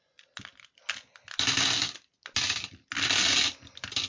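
Rattling and clattering of a mesh desk container and the things in it being handled right by the microphone: a few light clicks, then several loud bursts of clatter from about a second in.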